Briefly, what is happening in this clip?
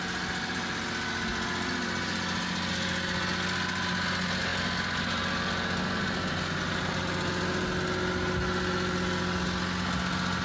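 1991 Mitsubishi Minicab kei truck's small three-cylinder engine: the truck drives up.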